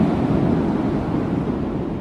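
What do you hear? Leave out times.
Gentle sea surf washing onto a beach.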